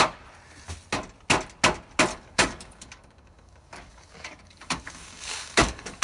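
Fists knocking and banging hard on the outer door of a house: a quick run of six or so knocks, a pause of about two seconds, then three or four more.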